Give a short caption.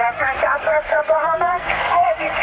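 Static hiss from the speaker of a Ranger RCI-69FFC4 10-meter radio on receive.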